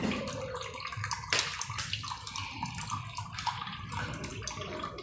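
Thin stream of water from a homemade sensor-operated tap trickling faintly into a plastic cup, with occasional small ticks and drips.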